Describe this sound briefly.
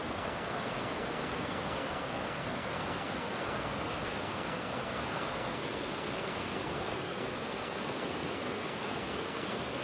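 Mountain stream rushing over rocks, a steady wash of white water.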